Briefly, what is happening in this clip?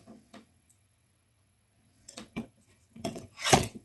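Light metallic clinks and clatter of hand tools and carburetor parts being handled on a workbench: a few faint scattered clicks.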